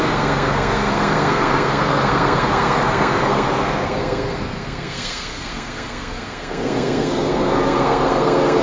Sec., Hankou St., Wanhua Dist., Taipei City - Construction
Construction, The inside of the building construction, Binaural recordings, Sony PCM D50 + Soundman OKM II, ( Sound and Taiwan - Taiwan SoundMap project / SoundMap20121115-1 )
Wanhua District, 漢口街二段83巷2號, 15 November 2012